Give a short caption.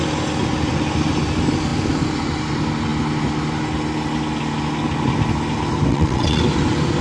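Diesel engine of a Kubota DC-105X crawler combine harvester running steadily as the machine drives across a rice field on its tracks.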